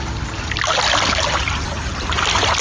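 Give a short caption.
Shallow river water running over a gravel bed.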